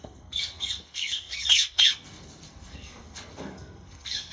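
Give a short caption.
Indian ringneck parakeets squawking: quick runs of harsh, screechy calls.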